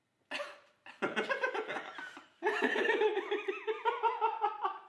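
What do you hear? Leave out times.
A group of men laughing hard together in long bouts, with brief quiet breaks between them.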